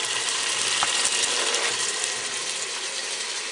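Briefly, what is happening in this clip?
Chopped tomatoes sizzling and crackling as they hit hot oil in a steel pot with sautéing onion, garlic, ginger and chilli.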